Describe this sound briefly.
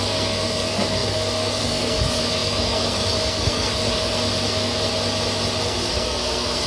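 Caterpillar 303 mini excavator's diesel engine idling steadily.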